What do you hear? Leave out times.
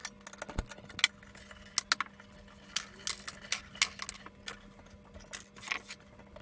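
Scattered small metal clicks and clinks: a spanner working the nuts off the studs that hold a stainless-steel electron microscope column together, and loose nuts and washers clinking as they are handled and set down. A faint steady hum runs underneath.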